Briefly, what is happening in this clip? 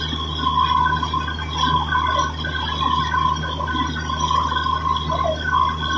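Borewell drilling rig running, with water and rock slurry gushing and splashing out of the borehole around the drill pipe: the bore is yielding water. Under the splashing there is a steady low hum and a steady high whine from the rig.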